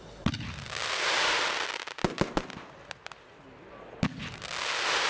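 Evolution The Branco 30 mm fireworks cake firing two shots about four seconds apart. Each shot is a launch thump followed by a loud crackling hiss from the effect for a second or so, then a quick run of sharp cracks.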